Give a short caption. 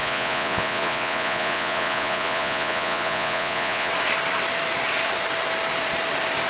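A canister vacuum cleaner running steadily, its motor giving a constant whine.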